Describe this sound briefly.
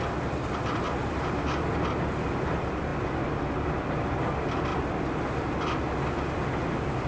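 Ferry engine running steadily with the rush of churning propeller wash at the stern, a low hum under a constant wash of water noise.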